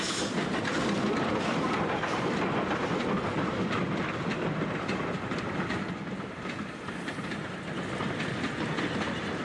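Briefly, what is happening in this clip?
SNCF 140 C 38 2-8-0 steam locomotive working its train toward the listener, its exhaust beats growing steadily louder.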